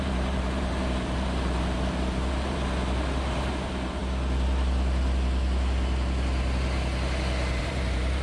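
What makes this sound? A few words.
tractor engine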